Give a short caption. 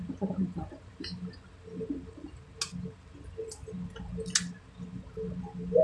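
Close-up eating sounds from chewing grilled fish and rice eaten by hand.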